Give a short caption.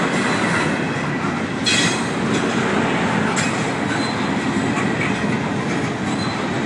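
Double-stack intermodal freight train's container well cars rolling past: a steady rumble of steel wheels on rail, with a few sharp clanks at irregular moments.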